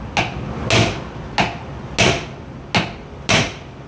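Hammer striking the outer CV joint of a GMC Acadia front axle clamped in a vise, knocking the joint off the axle shaft. Seven sharp metal-on-metal blows come about every two-thirds of a second, each with a brief ring.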